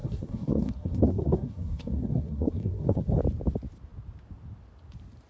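Footsteps crunching on packed snow in quick, close thuds, loud for the first four seconds or so, then fading, with a few more steps near the end.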